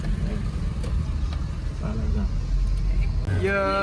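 Car cabin noise from a slowly moving car: a steady low engine and road rumble. Near the end it cuts off and a voice holds one long note that slowly falls in pitch.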